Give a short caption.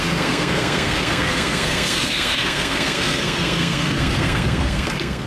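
Steady road and engine noise inside a moving car's cabin, a continuous rumble and hiss.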